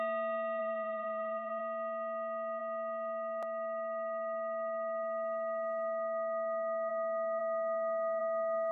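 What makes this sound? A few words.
bell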